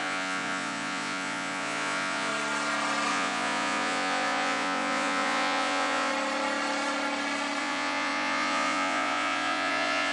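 Powered parachute's engine and propeller running steadily in flight overhead, a continuous drone whose pitch drifts slightly.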